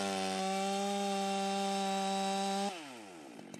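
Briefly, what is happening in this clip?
Husqvarna 61 two-stroke chainsaw with a 24-inch bar and chain, revved up to a high held note.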